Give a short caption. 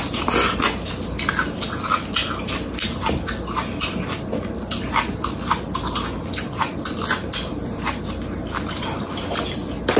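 A person eating Korean thin noodles (janchi guksu) with chopsticks and a soup spoon: soft, close chewing and small mouth clicks throughout.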